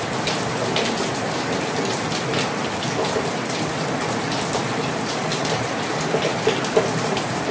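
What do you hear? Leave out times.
Steady rain falling on an empty street: a constant hiss with many sharp individual drops and drips ticking on hard surfaces. The drops come more often in the later part.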